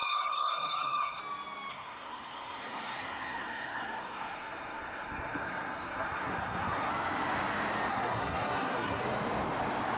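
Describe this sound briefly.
Fire engine responding in traffic.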